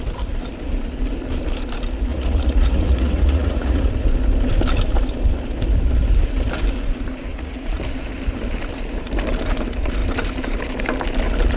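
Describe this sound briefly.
Mountain bike riding dirt singletrack: tyres rumbling over the trail and wind on a helmet- or bike-mounted action camera, with a steady mechanical buzz and clicks and rattles from the bike over bumps. The buzz and fast ticking fit the rear freehub spinning while coasting.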